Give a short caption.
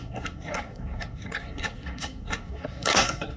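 A person biting and chewing a mouthful of cooked lobster claw meat: soft, irregular wet mouth clicks and smacks.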